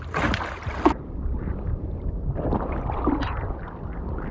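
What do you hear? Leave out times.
Strong wind buffeting the microphone, with water lapping.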